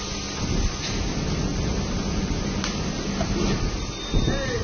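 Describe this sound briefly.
Steady machinery noise with a hiss over it, broken by a few sharp clicks and knocks.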